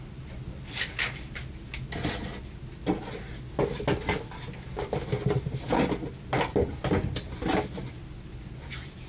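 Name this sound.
metal parts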